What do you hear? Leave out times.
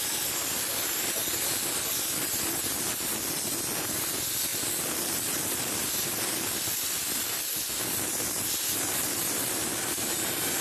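High-pressure washer lance spraying a jet of water onto a removed cylinder head to clean it.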